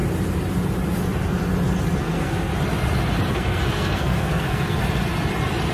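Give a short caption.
Forage harvester running steadily while chopping maize and blowing the silage into a truck trailer alongside: a constant engine and machinery drone.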